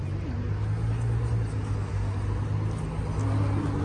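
Steady low rumble of a motor vehicle engine running, with faint voices in the background.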